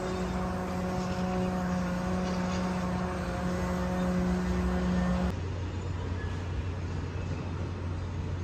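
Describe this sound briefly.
Steady engine hum, as of machinery or vehicles running.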